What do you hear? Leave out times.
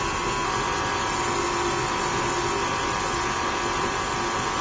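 Benchtop ultrasonic cleaner running, a steady buzzing hiss with several steady tones.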